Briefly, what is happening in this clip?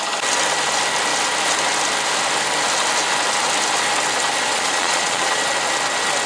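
Truck-mounted water-well drilling rig running steadily, its engine droning under a constant high whine while the newly drilled borehole discharges foamy water.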